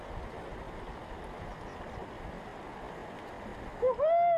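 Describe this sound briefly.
Steady noise of a rocky mountain stream running over small cascades.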